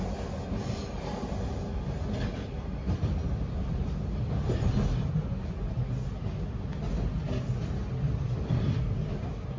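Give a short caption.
TTC T-1 subway car with GTO-VVVF AC traction motors, heard from inside the car as it pulls away from the station and picks up speed. There is a steady low rumble of wheels on rail, scattered clicks over rail joints, and some wheel squeal.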